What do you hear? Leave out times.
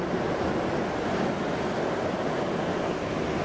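Montreal Metro MR-73 rubber-tyred subway car heard from inside, running steadily through the tunnel: a loud, even rushing noise.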